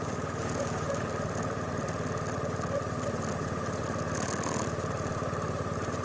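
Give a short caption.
Motorcycle engine running steadily under way, picked up by a phone clamped in a handlebar holder.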